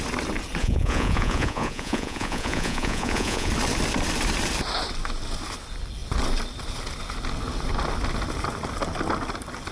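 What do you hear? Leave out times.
Electric mountain bike riding over a frosty, leaf-covered forest trail: tyres rolling and crackling through dry leaves and frozen ground, with a steady rushing noise and knocks and rattles from the bike over bumps.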